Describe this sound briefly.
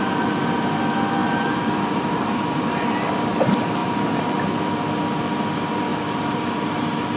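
A steady mechanical hum with a constant high whine running through it, and a couple of faint clicks.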